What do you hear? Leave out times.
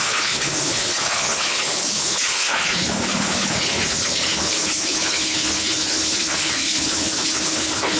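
Compressed-air spray gun with a canister, hissing steadily as it sprays over an engine and chassis.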